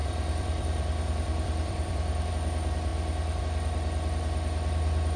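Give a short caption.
Diesel freight locomotive engines running steadily with a deep, even rumble and a faint regular pulsing.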